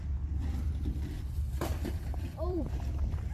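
Egg-drop contraption of plastic bottles and a milk jug hitting the ground after a drop from a height: one sharp impact about one and a half seconds in, over a steady low rumble.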